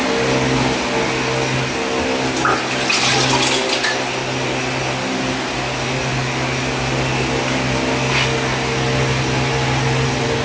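Damp sponge wiping glazed ceramic tiles, a few rubbing strokes about two and a half seconds in and one more near the end, over a steady whooshing hum.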